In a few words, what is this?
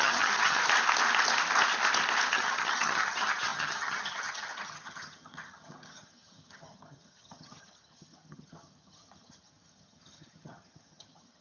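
applause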